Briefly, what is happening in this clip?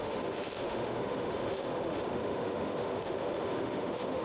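Hands handling wires and plugging logic analyzer leads into a connector: a few short sharp clicks and rustles over a steady low hum.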